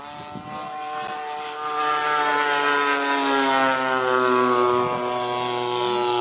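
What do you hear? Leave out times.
Radio-controlled Extra 300's 55cc two-stroke gasoline engine and propeller droning in flight.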